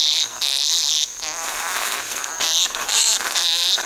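A bat caught in a mist net calling while it is handled: about five harsh squeals, each under half a second, with short gaps between them.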